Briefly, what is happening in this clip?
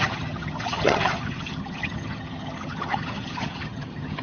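Muddy water splashing and sloshing as a hoe is dragged and chopped through a shallow ditch.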